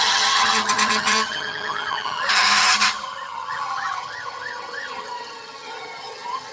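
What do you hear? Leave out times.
Several fire trucks' sirens sounding together, overlapping.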